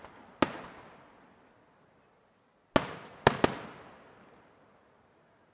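Aerial firework shells going off: a sharp bang under half a second in, then three more in quick succession about two and a half seconds in, each trailing off in a long echoing rumble.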